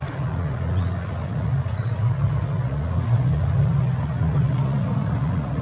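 Steady low rumble of a motor vehicle engine starting abruptly, with a few faint high bird chirps over it.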